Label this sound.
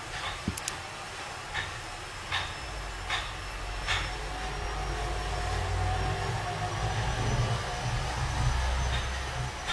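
mouse click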